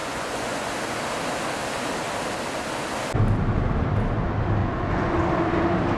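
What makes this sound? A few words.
noise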